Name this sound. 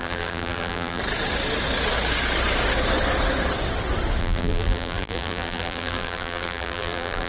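SUV convoy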